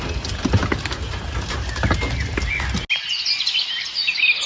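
Light rain pattering, with scattered drops ticking, for about three seconds. It then cuts off abruptly and gives way to birds chirping.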